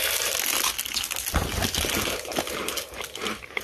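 An orange sandwich cracker being bitten and chewed: irregular crisp crunching, with one sharper crunch about one and a half seconds in.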